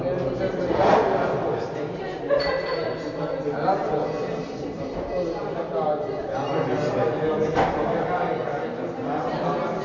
former Liben Synagoge
quite interieur of the synagoge and transfer to the nearby pub
Favourite sounds of Prague project
May 2011